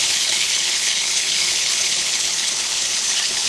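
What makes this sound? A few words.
sizzler plate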